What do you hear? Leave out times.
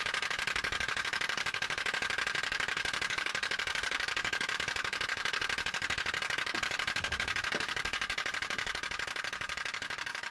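Pop-pop (putt-putt) boat's small brass steam engine running, a rapid, steady popping.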